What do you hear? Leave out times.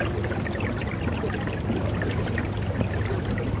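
A small river running in open water between ice and snow, with a steady trickling, rippling flow.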